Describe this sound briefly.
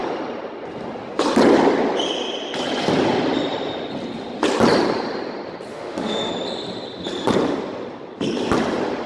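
Squash ball shots.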